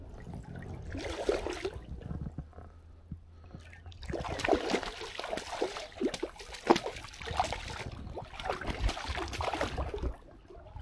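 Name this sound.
water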